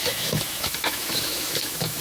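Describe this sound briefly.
Cardstock being creased and handled, with a bone folder run along the score lines to reinforce the folds: scattered soft paper clicks, taps and rustles.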